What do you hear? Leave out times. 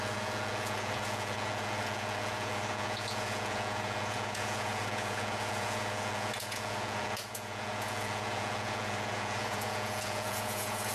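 A small motor running with a steady hum, with a few light knocks.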